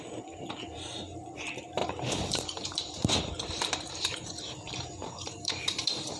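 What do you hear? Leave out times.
Two people chewing and crunching fried fish, with frequent irregular sharp clicks and crunches as fingers pick the fish off the bones on a steel platter, over a steady low hum.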